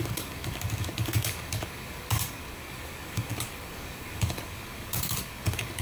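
Typing on a computer keyboard: a quick run of keystrokes, then one louder key press about two seconds in, followed by scattered keystrokes with short pauses between them.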